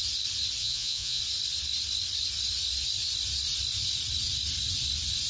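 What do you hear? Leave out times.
Crickets trilling steadily in a fast, even pulsing chorus.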